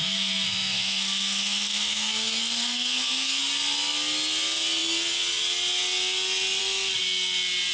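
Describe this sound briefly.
Honda CB1000R's inline-four engine revved in quick blips and slow climbs, heard first through the stock exhaust.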